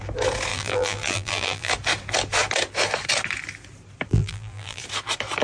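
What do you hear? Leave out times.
Paper blind bag being handled and torn open.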